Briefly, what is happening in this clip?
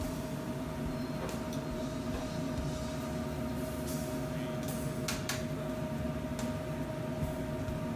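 Steady drone of kitchen fans and gas range burners with a constant hum in it. A few sharp clicks of metal tongs against a steel skillet come through.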